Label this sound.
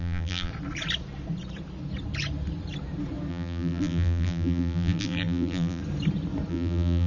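budgerigar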